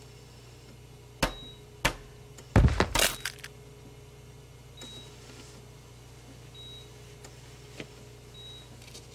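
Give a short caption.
A large egg's shell being cracked open: two sharp knocks.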